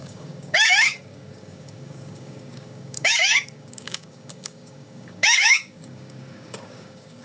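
Alexandrine parakeet screeching: three short, loud calls about two seconds apart, each a quick rattle of rising notes.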